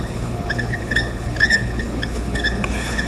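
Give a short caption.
Dry-erase marker squeaking on a whiteboard while writing.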